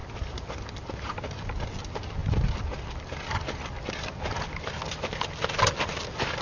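Horse's hoofbeats on a sand arena, soft and irregular, getting louder over the last couple of seconds as the horse comes close.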